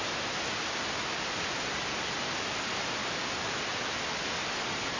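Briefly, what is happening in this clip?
Loud, steady static hiss with no other sound in it: the noise of an old film transfer with no usable soundtrack.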